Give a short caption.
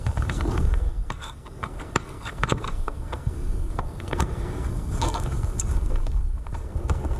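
Screwdriver and screw clicking and scraping against the windshield-header trim while hunting for the screw hole: many small irregular clicks over a low rumble of knocks and handling.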